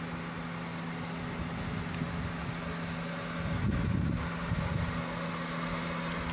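Car engine idling with a steady hum. A brief low rumble comes about four seconds in.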